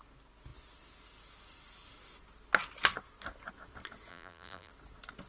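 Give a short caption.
Crafting handling on a desk.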